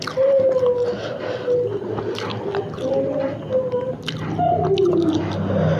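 Close-up chewing of fried potato chop (alur chop): soft, wet mouth smacks and clicks in an uneven rhythm.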